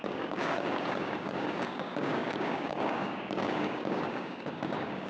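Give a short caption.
Aerial fireworks going off in dense volleys of rapid bangs and crackle, with short lulls between volleys.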